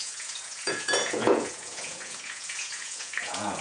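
Fish fingers frying in oil in a pan, a steady sizzle. A short, louder clatter with a ringing tone stands out about a second in.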